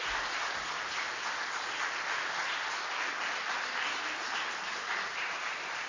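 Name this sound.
applause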